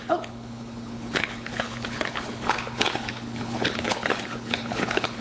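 Paper flour bag rustling and crinkling as a copper measuring cup is dug into the flour: a continuous run of small irregular crackles and scrapes, over a steady low hum.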